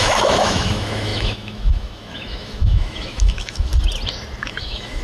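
A hooked channel catfish splashing at the surface for about the first second and a half. After that it is mostly quiet, with scattered soft low knocks and a few faint ticks.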